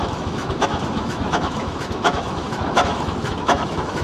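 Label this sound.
tractor engine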